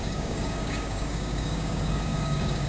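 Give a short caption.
Motorboat engine running steadily under way, with water churning in the wake.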